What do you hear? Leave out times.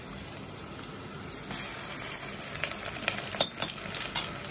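Sliced onions sizzling in hot oil in a stainless steel pressure cooker, with a spoon clicking and scraping against the pan as they are stirred.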